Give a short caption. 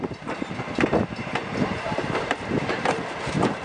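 Wooden-bodied passenger coaches of a heritage train rolling slowly past at close range: a steady rumble of the wheels on the rails, with frequent clacks as the wheels cross rail joints.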